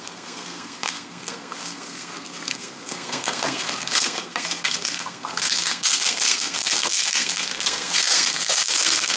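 2010 Panini Prestige basketball card pack wrapper crinkling and tearing as it is opened by hand, in irregular bursts that begin about three and a half seconds in and grow louder toward the end.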